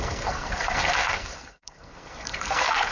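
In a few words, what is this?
water lapping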